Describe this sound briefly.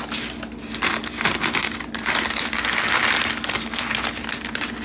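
Clear plastic treat bag and kraft crinkle-cut paper shred crinkling and rustling in irregular bursts as hands stuff the shred into the bag.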